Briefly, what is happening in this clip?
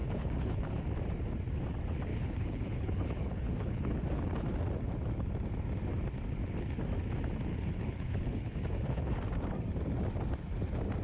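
Steady, loud wind rumble on the microphone of a camera mounted on a road bike racing at about 30 mph, with the rush of tyres on asphalt blended in.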